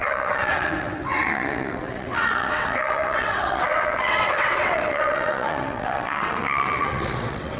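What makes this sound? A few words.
dog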